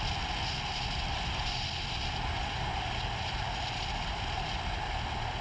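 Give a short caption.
Ducati GT1000 motorcycle on the move: a steady rush of wind noise with its air-cooled V-twin engine running underneath.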